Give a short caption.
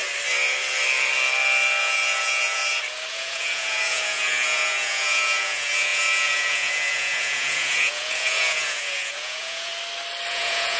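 Corded right angle grinder cutting into the steel of an old safe: a continuous grinding with the motor's steady whine.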